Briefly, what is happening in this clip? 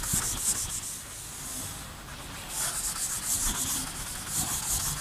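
Whiteboard eraser rubbed back and forth across a whiteboard in quick repeated strokes, wiping off marker drawings. It comes in bouts.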